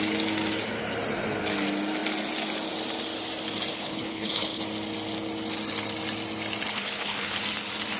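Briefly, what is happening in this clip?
Vacuum cleaner running with a steady motor hum, with repeated surges of crackling and rattling as it sucks up dirt and grit.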